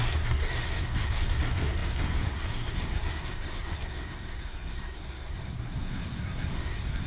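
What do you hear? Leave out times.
Motorcycle engine heard on board while riding, its pitch rising and falling repeatedly as it accelerates, shifts and slows through bends, with wind rushing over the microphone.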